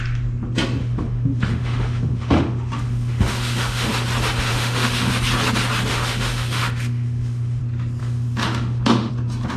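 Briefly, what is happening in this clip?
Hands rubbing and scraping at the plasma cutter's metal case.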